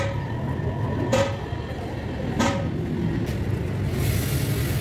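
Three sharp knocks, each with a short metallic ring, about 1.3 seconds apart over a steady low rumble; a hiss comes in near the end.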